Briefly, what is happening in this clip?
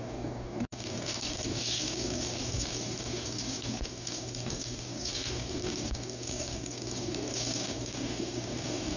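Chicken salami slices sizzling and crackling as they fry in melted butter, over a steady low hum.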